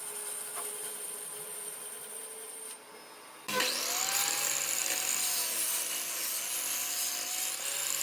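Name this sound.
power saw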